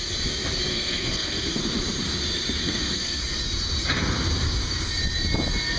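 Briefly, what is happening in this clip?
Freight train cars rolling past at close range: a steady rumble and hiss of steel wheels on the rails.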